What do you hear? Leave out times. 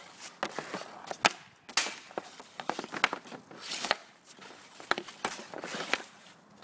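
Composite ice hockey sticks shooting pucks off a shooting pad, over and over: sharp irregular cracks of blades and pucks striking the pad, with the puck-on-pad clatter between shots.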